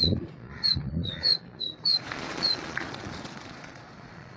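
A flock of pigeons taking off together from a rooftop loft, a rush of wingbeats starting about two seconds in and fading as they climb away. Before it, low pigeon cooing and a quick run of sharp, high chirps.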